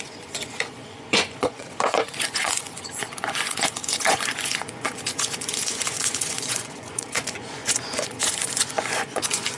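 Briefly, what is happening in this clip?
Cardboard and plastic packaging being handled and opened: crinkling and tearing with many short clicks and taps throughout.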